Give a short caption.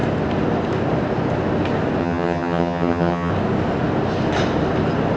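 Steady background noise of the hall, an even rumble with no one speaking.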